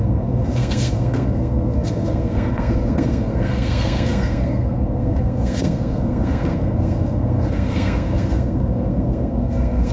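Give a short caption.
A person moving on foam training mats: clothing rustling, with soft irregular thuds and knocks of hands, feet and body on the mat, over a steady low room rumble.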